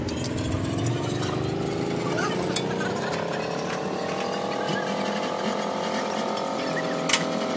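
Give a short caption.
A motor spinning up.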